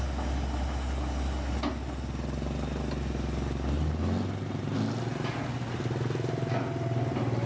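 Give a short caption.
Rice combine harvester's engine running as the machine drives off, with scattered clanks.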